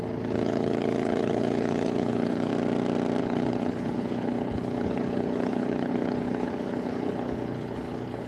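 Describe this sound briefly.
Triumph Bonneville Scrambler 900's 900cc parallel-twin engine running through aftermarket "VW pipes" exhaust while riding.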